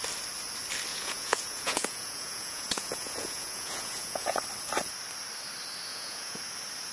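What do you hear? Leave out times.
Steady, high-pitched chirring of insects, with scattered light clicks and knocks.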